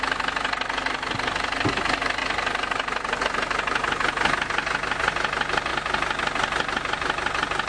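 Yanmar 4LH four-cylinder marine diesel running steadily with a rapid, even clatter, heard close to the open engine hatch. The engine is being tested for black smoke and lack of power, which the mechanic puts down to a bad turbo holding back its revs.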